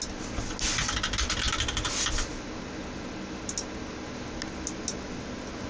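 Computer keyboard typing: a quick run of keystrokes lasting about a second and a half, then a few scattered single key presses.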